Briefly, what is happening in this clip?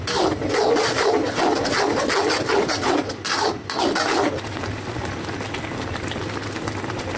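Metal spatula scraping and stirring chili paste around a wok, in two long runs of quick rasping strokes.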